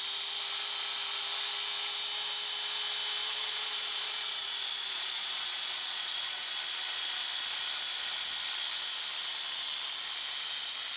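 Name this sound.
angle grinder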